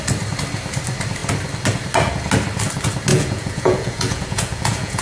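Kuboos flatbread cooking on a hot nonstick tawa over a high flame: faint, irregular ticks and clicks over a steady low burner rumble, with a light knock of the wooden spatula at the start.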